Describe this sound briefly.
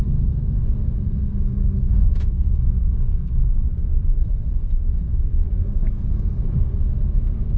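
Pickup truck heard from inside the cab while driving slowly on a wet dirt road: a steady low engine and road rumble, with a few faint ticks.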